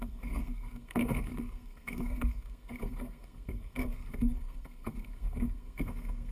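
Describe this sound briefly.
Fishing kayak afloat on choppy water: water lapping against the plastic hull, with irregular knocks and thumps as the seated angler shifts and handles his gear.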